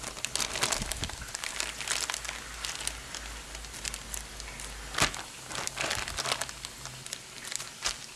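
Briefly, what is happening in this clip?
Clear plastic zip-lock bag of marinated chicken crinkling and rustling as it is handled and opened, with many sharp crackles.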